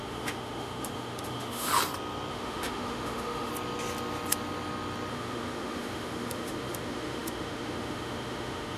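Steady hum of running lab equipment (gas chromatograph fans), with a few steady tones in it. A brief rustle about two seconds in and a few light clicks come from small items being handled on the bench.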